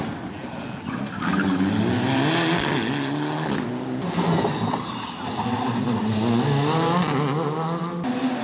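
Rally cars' engines revving hard through the gears as they pass, the pitch climbing and dropping again and again.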